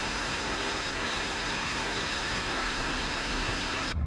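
Steady rushing hiss of airflow and jet engine noise inside a military jet's cockpit in flight. It cuts off about four seconds in, giving way to a low rumble.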